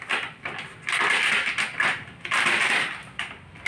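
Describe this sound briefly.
A plastic pouch crinkling and rustling in several short bursts as it is shaken and squeezed to empty powdered cream into a wok.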